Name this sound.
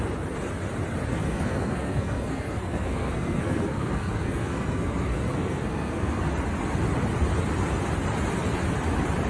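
floodwater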